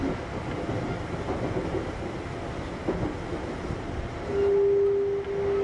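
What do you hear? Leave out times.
Kintetsu 1021-series electric train running, heard from inside the car: a steady rumble with irregular knocks and clatter from the wheels.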